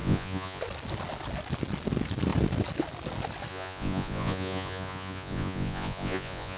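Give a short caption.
Sit-on-top kayak being paddled: the paddle blades dipping and water splashing and trickling off them in irregular strokes.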